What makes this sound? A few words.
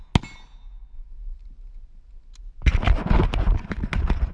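pistol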